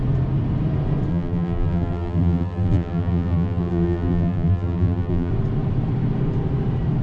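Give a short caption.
Kubota 7060 tractor's diesel engine running steadily at working speed, driving an 80-inch Pronovost snowblower, a loud even low drone with no letup.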